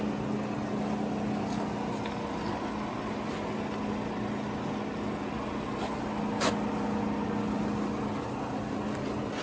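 Steady machinery hum with a low drone, broken by a few light clicks, the sharpest about six and a half seconds in.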